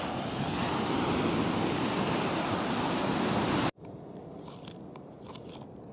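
Sea surf, waves breaking and foaming, loud and steady for about four seconds, then cut off abruptly. Then a knife slicing through a large fish's flesh on a wooden board, much quieter, with faint scrapes and light ticks.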